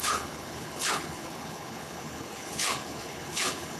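Kitchen knife cutting on a wooden cutting board in single slow strokes: four short cuts, two close together, a pause, then two more.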